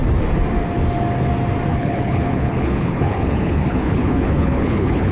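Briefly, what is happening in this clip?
Outdoor ambience.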